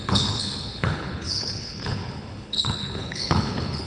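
Basketball being dribbled slowly on a hardwood gym floor, a bounce about once a second, six in all, each followed by a brief high ring.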